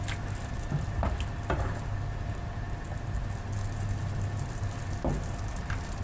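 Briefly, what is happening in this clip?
A spatula stirring a thick, creamy sauce in a non-stick frying pan as it heats toward a boil: soft scrapes with a few short taps against the pan, over a faint steady hum.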